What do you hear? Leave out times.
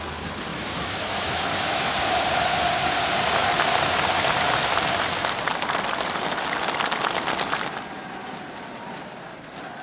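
A large stadium crowd cheering and clapping in long swells.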